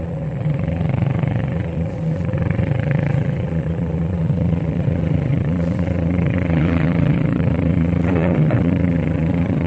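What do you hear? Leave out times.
A motor running steadily in the background with an even, slightly wavering hum.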